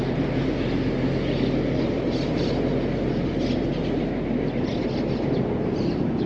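Cat rubbing its cheek and fur against a wooden post and the grass close by: scattered short rustles over a steady low rumble, with a low hum that fades out about two seconds in.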